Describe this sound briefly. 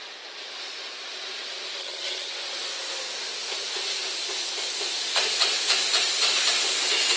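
JR Freight EF210 electric locomotive hauling empty Koki container flatcars, approaching and passing, its noise growing louder.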